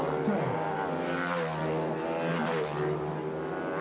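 CG 300-class race motorcycles running at high revs past the track edge, several engines overlapping, their pitch rising and then falling as bikes go by, about half a second in and again near three seconds.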